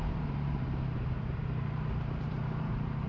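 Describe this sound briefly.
Polaris Sportsman 570 ATV's single-cylinder engine running steadily at trail-riding speed, heard close up from the machine carrying the camera, its pitch dipping and rising slightly a couple of times.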